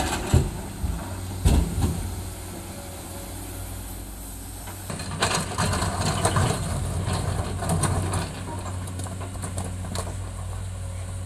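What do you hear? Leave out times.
Komatsu hydraulic excavator at work, its diesel engine running with a steady low drone, while heavy rocks clatter and clunk as the bucket dumps into the steel bed of a dump truck and digs into a pile of broken rock.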